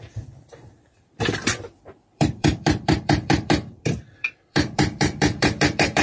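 Small hammer tapping a steel panel pin through thin tin-can sheet into a block of wood: one knock, then two quick runs of light, evenly spaced strikes at about five a second, with a short pause between.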